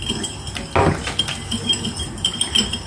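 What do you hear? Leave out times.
Wire whisk beating a runny oil-and-spice paste in a ceramic bowl, its wires clinking and scraping against the bowl in quick, irregular taps.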